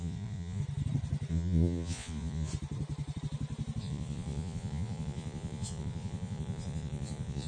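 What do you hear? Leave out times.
Vega Force i motorcycle's single-cylinder engine running through an aftermarket Exos exhaust pipe.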